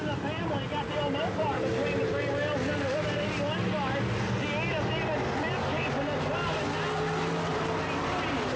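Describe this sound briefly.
Several dirt-track stock car V8 engines racing at full throttle round the oval, the engine note rising and falling as the cars go through the corners and pass by.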